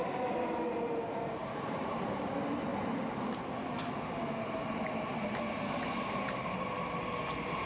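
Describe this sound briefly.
JR Central 315 series electric train braking into the platform: its traction motors give a whine that falls in pitch as it slows, over steady wheel and rail noise, settling to a steady tone as it comes to a stop.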